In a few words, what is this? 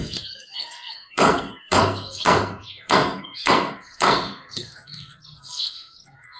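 fish scaling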